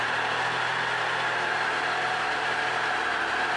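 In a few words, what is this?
motorcycle engine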